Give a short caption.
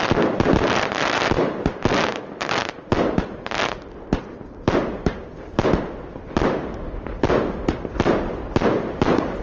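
The Moon Destroyer, a 66-shot consumer firework battery in mixed calibres, firing its shots.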